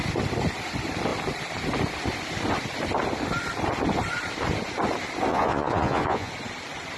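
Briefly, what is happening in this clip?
Strong wind buffeting the microphone over the steady rush of heavy surf.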